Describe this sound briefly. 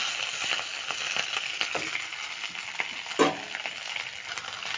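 Boiled eggs sizzling in hot oil in a steel kadhai: a steady frying hiss.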